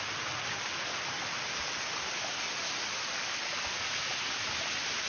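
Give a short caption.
Steady rushing hiss of a waterfall in full flow, a constant wash of falling water.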